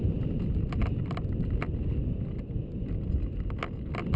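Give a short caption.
Wind rushing over the GoPro on a ParkZone Radian glider in flight, with scattered light clicks.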